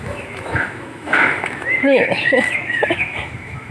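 A bird calling in the background: one wavering high call, about a second long, starting about two seconds in, after a brief rustling burst.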